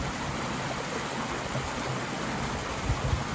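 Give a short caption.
A shallow stream rushing over stones, a steady wash of running water.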